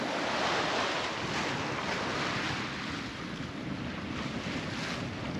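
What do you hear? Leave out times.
Water rushing and splashing along the hull of a sailing yacht moving fast under sail, with wind buffeting the microphone.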